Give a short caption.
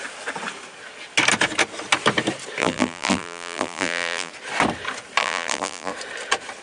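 Irregular clicks, rattles and clatters of a truck's column-shift gear selector assembly, a metal shifter housing with plastic parts, being handled and fitted by hand, coming in clusters with short quiet gaps.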